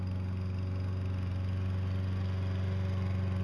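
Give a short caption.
Walk-behind self-propelled gas lawn mower's small engine running steadily as it pushes snow with a homemade plow blade fitted to its front.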